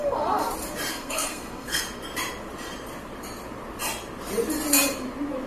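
Plastic marker pens clicking and tapping: about half a dozen sharp clicks spread through, with brief squeaky vocal sounds from a child near the start and about five seconds in.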